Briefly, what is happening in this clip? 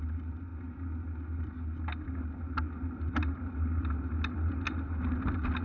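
Bicycle ride heard through a bike-mounted camera's microphone: a steady heavy low rumble of wind and road vibration.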